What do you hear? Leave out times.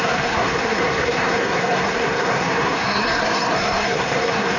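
Textile warping machine running steadily.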